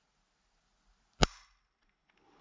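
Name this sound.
rifle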